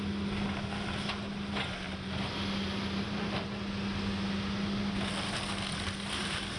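A 450C LC tracked excavator's diesel engine running with a steady low hum as it tears down a wood-framed mobile home. A few sharp cracks of breaking wood come in the first few seconds, and debris crunches more busily later on.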